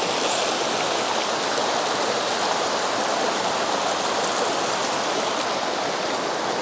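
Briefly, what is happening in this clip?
Steady rush of the Tellico River, a fast mountain trout stream, flowing over rocks close by.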